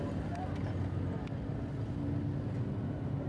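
An engine running steadily in a race pit area, a continuous low drone, with people's voices over it.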